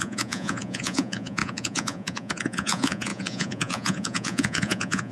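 Typing on a computer keyboard: a quick, uneven run of keystrokes, several a second, stopping shortly before the end.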